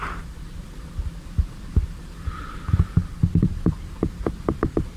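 Handling noise: a low rumble, then from about halfway through a run of soft, quick knocks, about three or four a second.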